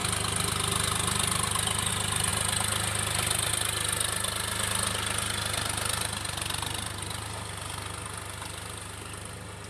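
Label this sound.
tractor engine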